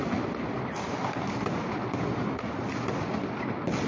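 Many fireworks going off at once: continuous crackling and popping, with sharper bangs about a second in and near the end.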